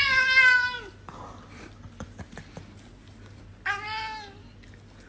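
Long-haired tabby cat meowing twice: a long, loud meow at the start that drops in pitch as it ends, and a shorter meow about four seconds in.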